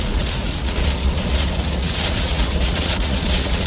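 Heavy rain hitting a car's windshield and roof, the hiss swelling and easing in gusts over a steady low rumble of wind buffeting the vehicle. This is the strong surface inflow wind near a tornado.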